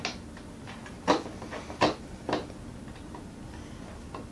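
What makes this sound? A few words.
computer parts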